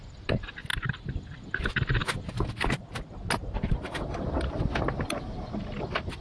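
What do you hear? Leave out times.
Metal parts and hand tools clinking and knocking on the cast-iron case of a 1960s riding-mower gearbox being taken apart by hand.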